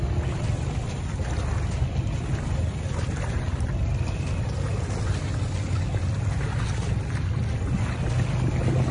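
ATV engine running steadily under load as the quad ploughs through deep muddy water, with the water churning and washing around it.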